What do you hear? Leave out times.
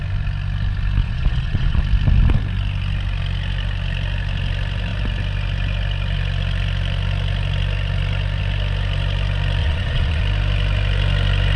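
A Kubota farm tractor's diesel engine runs steadily under load while pulling a disc plough through dry soil.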